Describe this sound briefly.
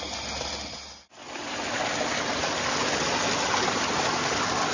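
Water pouring steadily from a pump's outlet pipe.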